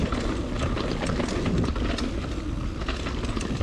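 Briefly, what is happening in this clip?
Mountain bike descending a dirt trail: wind rushing over the action camera's microphone, tyres rolling on dirt, and the bike rattling and knocking over bumps.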